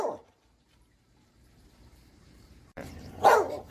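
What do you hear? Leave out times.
A small white long-haired Maltese-type dog and a brown pit bull–type dog barking in repeated bursts of several barks each.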